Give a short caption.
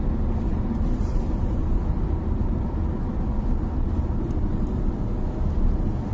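Steady low road rumble of a car driving on a highway, heard from inside the cabin.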